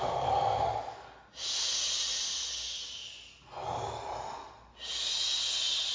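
A woman acting out a sleeping cat with loud, exaggerated breathing: two slow breaths, each a short in-breath followed by a long hissing out-breath of about two seconds.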